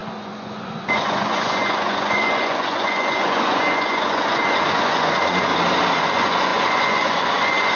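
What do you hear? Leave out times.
Heavy diesel truck engine running as the crane truck manoeuvres.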